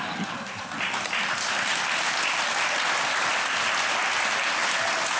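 Studio audience applauding. The clapping starts about a second in, quickly fills out and holds steady.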